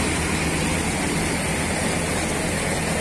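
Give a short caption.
Sonalika combine harvester running at work: its diesel engine and threshing machinery make a loud, steady mechanical din with a low hum underneath.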